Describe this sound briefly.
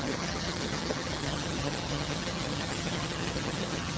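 Steady low engine rumble with an even hum, unchanging throughout.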